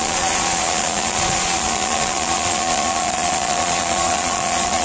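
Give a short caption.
Steady hum made of a few fixed tones over an even hiss, typical of a fan or air conditioner in a small room.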